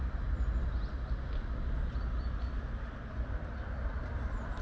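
Outdoor city ambience: a steady low rumble with a few faint, short high chirps.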